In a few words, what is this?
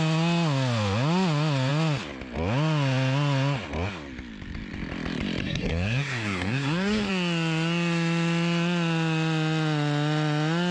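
chainsaw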